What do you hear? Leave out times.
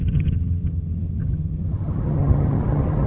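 Car driving, heard from inside the cabin.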